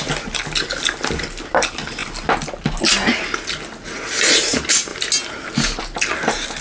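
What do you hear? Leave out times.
Close-miked eating sounds: wet chewing, lip smacking and finger sucking as goat curry and rice are eaten by hand, with many short sharp clicks and light taps on steel plates.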